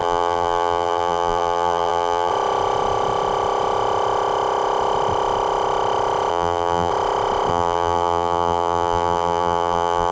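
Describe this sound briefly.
Audew dual-cylinder 12-volt portable air compressor running steadily, a constant machine hum, pumping up a car tire under load as the pressure climbs toward about 32 psi.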